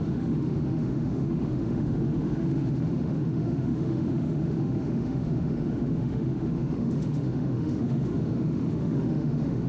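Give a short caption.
Airbus A330-200 cabin noise in flight, heard from a window seat: a steady, even, deep rumble of jet engines and airflow with no change in pitch or level.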